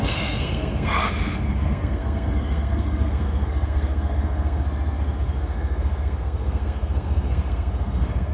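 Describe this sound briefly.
Freight train passing close by.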